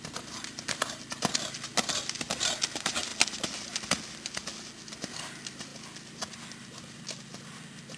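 Hoofbeats of a cantering pony on sand arena footing, growing loud as it passes close by between about one and four and a half seconds in, then fading as it moves away.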